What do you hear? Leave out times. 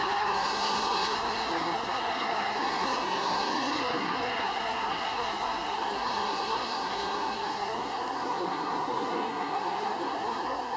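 Hi-rail weed-spraying truck running along the railway track.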